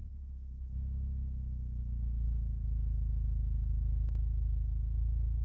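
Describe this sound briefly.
VW Golf 7 GTI Clubsport's 2.0-litre turbocharged four-cylinder engine heard through a Friedrich Motorsport 76 mm cat-back exhaust with front silencer.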